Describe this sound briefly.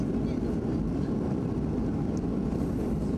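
Steady, deep cabin noise of a Boeing 737-500 climbing after takeoff: its CFM56 jet engines and the airflow over the fuselage, heard from inside the passenger cabin.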